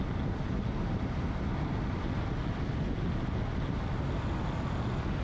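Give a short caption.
Loud, steady wind rush over the camera's microphone on a road bicycle coasting downhill at about 40 to 50 mph.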